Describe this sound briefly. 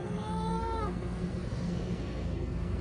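Steady engine hum with a low rumble.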